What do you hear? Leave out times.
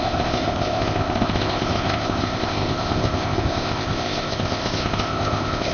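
Large circular sawmill blade running steadily and ripping a mahogany log lengthwise, the saw's drive droning underneath.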